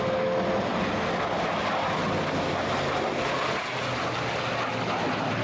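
Engine noise of a mixed formation flypast of jet fighters (an F-15 Eagle, an F-22 Raptor and an F-86 Sabre) and a P-51 Mustang: steady jet roar with a low propeller-engine drone underneath, swelling a little about two to three seconds in.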